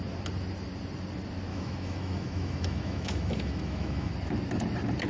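Pliers and small metal parts of a gear-shift cable adjuster clicking and knocking as its lock is worked by hand: a few sharp clicks about three seconds in and a quick cluster near the end, over a steady low hum.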